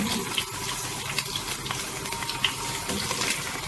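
Diced chicken sizzling steadily in a little oil in a nonstick pan over a high gas flame, its juices cooked off, while a wooden spatula stirs it with faint scrapes and ticks.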